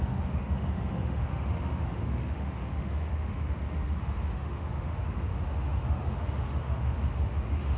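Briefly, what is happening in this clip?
Low, steady rumble of an approaching diesel freight locomotive.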